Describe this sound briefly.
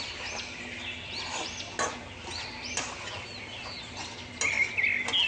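A metal spatula stirring and scraping diced potatoes in a kadhai (wok), with frequent irregular clinks and scrapes against the pan and a faint sizzle. Birds chirp in short bursts several times.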